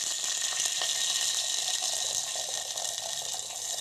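Water poured in a steady stream into an aluminium pot, splashing onto ghee-fried coconut, cashews and whole spices.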